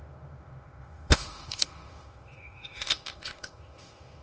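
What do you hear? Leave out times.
A single shot from a RAW Micro Hunter .22 PCP air rifle with a shrouded barrel: one sharp crack.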